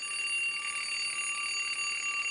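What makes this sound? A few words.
alarm clock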